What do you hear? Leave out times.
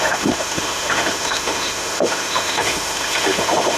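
Near quiet with a faint steady hiss and a few scattered small knocks and clicks.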